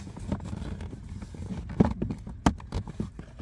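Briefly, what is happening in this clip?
Plastic interior trim panel being pressed and snapped into its clips by hand.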